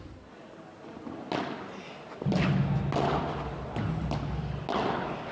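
Padel rally: the ball is struck by rackets and bounces on the court, about five sharp pops. The loudest come about three seconds in and near the end.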